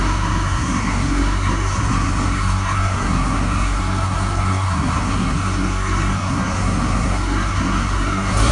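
Heavy diesel engine running at a steady speed. Near the end there is a short, loud rush of noise, and then the engine note changes.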